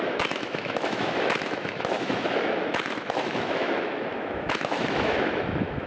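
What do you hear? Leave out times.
Weco 'Grand Slam' firework battery firing.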